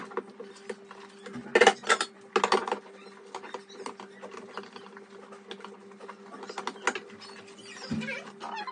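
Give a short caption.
Dishes being washed by hand at a kitchen sink.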